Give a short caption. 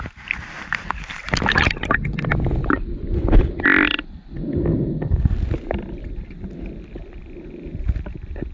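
Muffled underwater sound of a freediver swimming, picked up by a hand-held camera under the surface.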